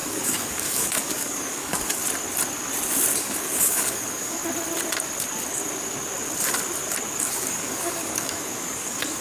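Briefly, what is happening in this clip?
A steady, high-pitched insect drone.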